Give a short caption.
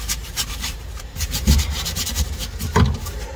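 Detailing brush scrubbing the plastic trim of a car's centre console: repeated scratchy rubbing strokes with occasional light knocks, agitating cleaner into spilt-drink stains.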